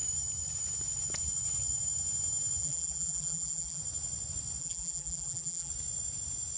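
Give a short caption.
Chorus of insects.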